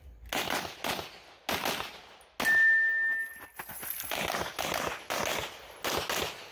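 Rapid pistol fire in a USPSA stage: a string of handgun shots, mostly in quick pairs, with a pause of a second or two as the shooter moves to a new position.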